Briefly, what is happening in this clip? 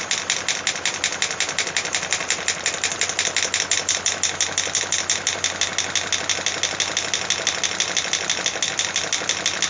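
Homemade pulse motor running, its open-air reed switch clicking shut and open in a fast, even train as the rotor's neodymium magnets sweep past and the coil is pulsed.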